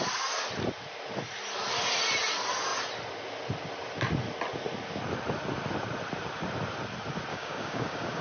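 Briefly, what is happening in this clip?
Pencil drawn along a straightedge on pine boards.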